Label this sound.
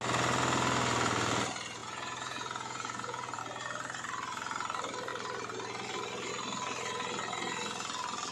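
power weeder engine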